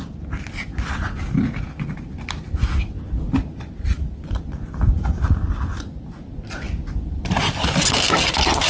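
Trading cards and their packaging being handled: faint rustles and clicks, then, near the end, a loud, crackly rustle of packaging being worked.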